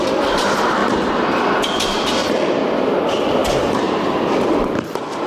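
Tennis balls struck by rackets in a rally: a sharp hit about every second or so, over a loud, steady rushing rumble.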